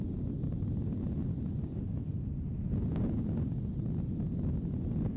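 Wind buffeting the microphone: a heavy, uneven low rumble with a single faint click a little past halfway.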